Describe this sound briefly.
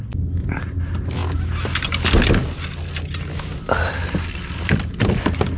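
Shimano Vanford 1000 spinning reel cranking and clicking while a hooked stingray pulls against the bent rod.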